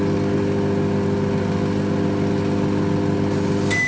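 Microwave oven running with a steady hum that cuts off about four seconds in as its countdown reaches zero, followed at once by a high-pitched beep signalling the end of the heating cycle.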